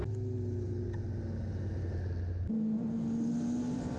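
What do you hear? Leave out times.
Motorcycle engine running at a steady highway cruise, its pitch drifting slowly up and down, over wind and road noise.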